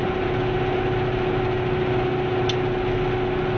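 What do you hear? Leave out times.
A Goggomobil's air-cooled two-stroke twin engine droning at a steady cruising speed, heard from inside the cabin, over the noise of tyres on a wet road.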